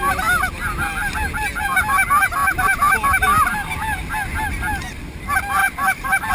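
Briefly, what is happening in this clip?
A large flock of snow geese calling: a dense chorus of many overlapping short, high honks.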